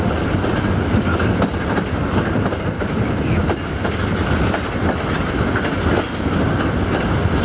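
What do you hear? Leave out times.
Passenger train hauled by a 060-DA (LDE2100) diesel locomotive, heard from an open coach window as it runs: a steady running rumble with the wheels clicking over rail joints and points.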